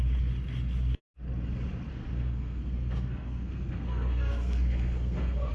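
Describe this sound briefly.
A boat engine running steadily at idle, a low even drone.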